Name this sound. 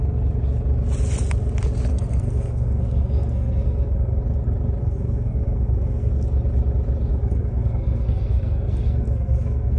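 cat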